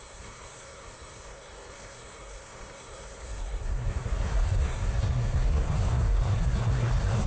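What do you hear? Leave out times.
Thousands of matchsticks burning.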